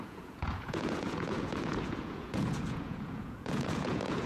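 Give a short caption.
Aerial fireworks shells bursting: about seven sharp booms at uneven intervals, each trailing off in a long rumbling echo.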